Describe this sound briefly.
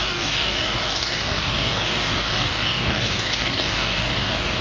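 Wood-Mizer LT50 band sawmill running, a loud steady machinery drone with no breaks or changes.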